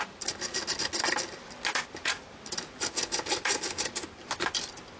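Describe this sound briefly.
Small metal skateboard hardware clinking and clicking as wheels are fitted onto the trucks' axles: bearings, washers and axle nuts.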